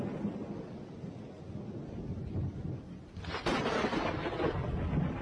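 Loud, rough, low rumbling noise that swells louder about three and a half seconds in.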